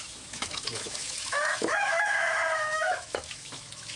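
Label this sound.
rooster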